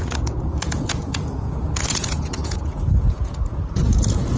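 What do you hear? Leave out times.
Clear plastic transfer tape crinkling and crackling as a vinyl decal is pressed onto a bicycle frame tube and the tape is worked off, a string of short, sharp crackles.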